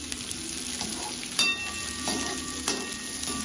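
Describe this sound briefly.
Chopped onions sizzling in hot oil in a steel kadai, stirred with a perforated steel spoon that scrapes and knocks against the pan a few times.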